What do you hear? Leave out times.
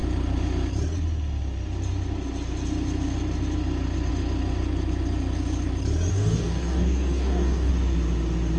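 John Deere 450J crawler dozer's diesel engine running steadily while the machine is worked. Its pitch drops and climbs several times.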